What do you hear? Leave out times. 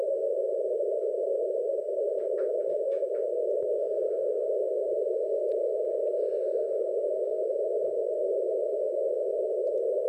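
Shortwave transceiver receiving the 30-metre band in CW mode: steady band noise through a narrow filter, heard as an even hiss pitched around 500 Hz. The DX station's Morse signal is too weak to stand out from it.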